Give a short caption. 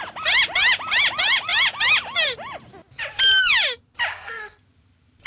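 White-browed crakes calling, several birds at once: fast runs of chattering, arched notes that overlap and repeat, broken by a few short pauses. This is a bird-lure (pikat) recording meant to draw crakes in.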